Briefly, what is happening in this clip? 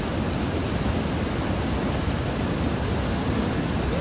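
Rushing water of a mountain creek pouring over a rocky cascade.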